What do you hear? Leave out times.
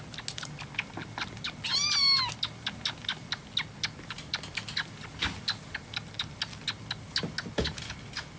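Kittens suckling milk from a feeding bottle.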